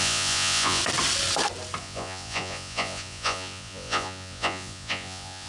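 Chopped crispy pork belly sizzling in melted margarine in a nonstick pan while a wooden spatula stirs it, clicking and scraping against the pan about twice a second. The sizzle drops sharply about one and a half seconds in.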